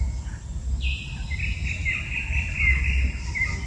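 Outdoor ambience: insects buzzing steadily in a high band that comes and goes, with several short bird-like chirps over a constant low rumble.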